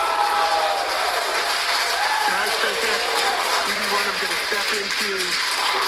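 Steady hiss with faint, indistinct voices in it, from the spacewalk livestream's audio.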